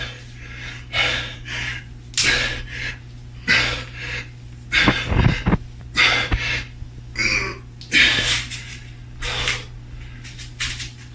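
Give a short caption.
A man's hard, fast breathing while exercising with a resistance band.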